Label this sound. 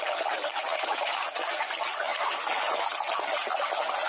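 water splashing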